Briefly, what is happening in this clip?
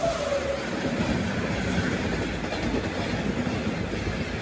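Indian Railways trains running at speed past each other: a steady loud rush and rumble of steel wheels on rails, heard from an open coach doorway.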